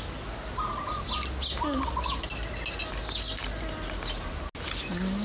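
Small birds chirping repeatedly, with a few sharp clinks of metal spoons against a metal serving plate.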